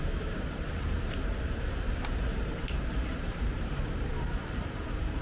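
Outdoor town ambience: a steady low rumble with a few faint, short ticks.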